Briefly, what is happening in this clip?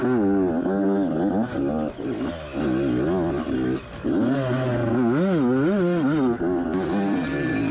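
Yamaha YZ85 two-stroke dirt bike engine being ridden hard, its revs rising and falling again and again as the throttle is worked on and off.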